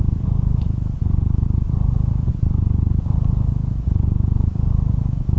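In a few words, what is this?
cat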